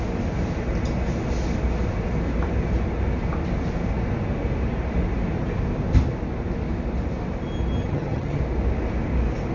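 Steady low rumble aboard a large chemical tanker under way, with one sharp knock about six seconds in.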